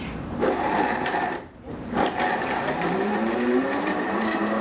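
Commercial Vitamix blender under its sound enclosure, blending a thick mix of a whole taco, ice cream and peanut butter. A rush of blending noise breaks off briefly, then the motor spins up with a rising whine and settles into a steady run.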